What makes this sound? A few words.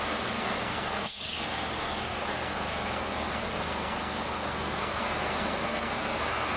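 truck engine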